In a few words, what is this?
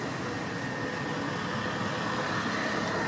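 vehicle engine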